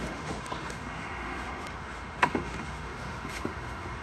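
A quiet garage with a few faint clicks and one sharp metallic click about two and a half seconds in, as metal engine parts are handled.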